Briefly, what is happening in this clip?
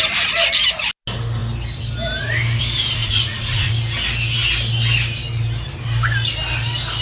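Parrots squawking.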